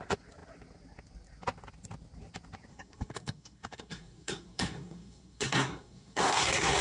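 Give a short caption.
Small clicks and taps of a screwdriver working the screws of a plastic laptop base cover and of hands handling the case.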